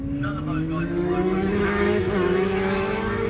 British Superbikes ... 2000 ... race two ... Snetterton ... one point stereo mic to minidisk ... time approx ...
Norwich, United Kingdom